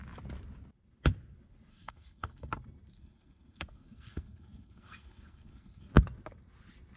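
Low rumble that cuts off abruptly about half a second in, then scattered light clicks and taps with two sharp knocks about five seconds apart, as a man handles things at a small wood stove on a floor of log rounds.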